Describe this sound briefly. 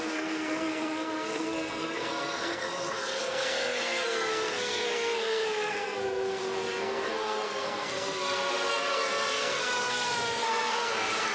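Several 600cc micro sprint cars racing round a dirt oval, their engines overlapping and rising and falling in pitch continuously as they accelerate, lift and pass.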